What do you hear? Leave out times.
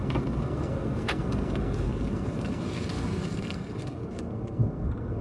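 Steady low rumble and rustling from a handheld camera being carried through snowy woods, with a few sharp clicks.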